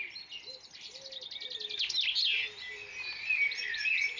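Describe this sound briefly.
Several birds singing and chirping.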